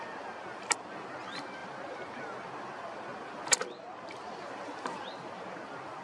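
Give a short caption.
Steady outdoor lakeside background noise with faint distant chirps, broken by three sharp clicks from the camera being handled.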